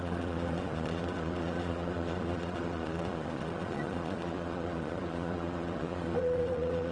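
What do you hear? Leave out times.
Steady drone of jet engines and airflow inside an airliner cabin in cruise flight, with a low hum underneath.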